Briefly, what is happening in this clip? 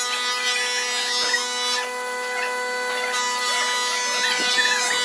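An electric power-tool motor runs with a steady whine.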